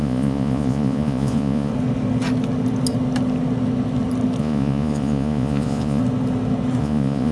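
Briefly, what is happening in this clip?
Steady motor hum of a running pellet grill's fan, with soft squishing of smoked chuck roast being pulled apart by forks and occasional sharp clicks of fork tines against the plastic cutting board.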